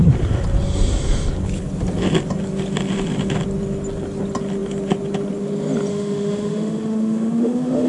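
Low steady hum of a boat's motor, its pitch stepping up a little about seven and a half seconds in, with a few faint clicks over it.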